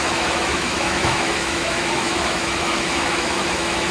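Steady background noise of a food hall with a constant hum running under it, and a single short knock about a second in.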